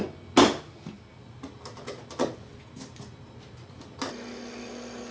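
Wood chisel chopping a mortise in a cherry block: two hard strikes close together at the start, then lighter knocks and taps over the next few seconds. About four seconds in, a steady hum with a low tone starts and carries on.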